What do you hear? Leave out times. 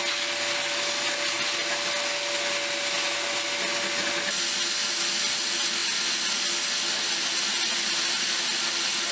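A few light knocks and clicks of handling.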